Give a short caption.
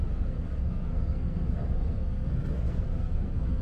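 Steady low rumble and hum inside a BART train car standing at an underground platform with its doors open.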